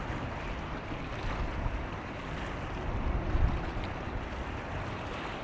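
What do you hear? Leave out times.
Steady rushing noise of wind and sea water.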